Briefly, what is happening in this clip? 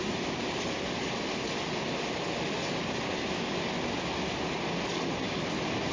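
Montreal Metro MR-63 rubber-tyred subway train, a steady loud rumble and hiss of the train in the station.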